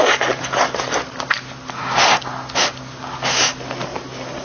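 Close-miked mouth sounds of eating: a bite of food taken off chopsticks and chewed, with about half a dozen short, hissy mouth noises spaced through it. A faint steady low hum sits underneath.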